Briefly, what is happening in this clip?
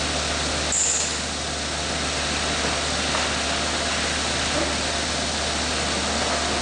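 VMC220L CNC vertical machining center milling a cast metal part: the spindle and end mill cut steadily over a constant low hum.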